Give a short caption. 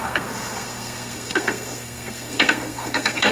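A Jacobs Rubber-Flex collet chuck on a lathe spindle turned by hand, giving short bursts of metallic clicking in three clusters.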